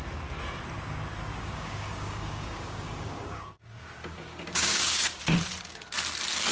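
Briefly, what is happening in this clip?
Plastic mailer bags and packaging being handled while woven plant baskets are unpacked.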